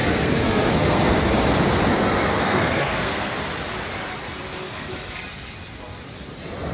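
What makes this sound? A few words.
ocean waves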